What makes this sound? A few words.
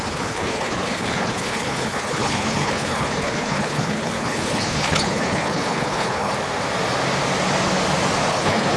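road traffic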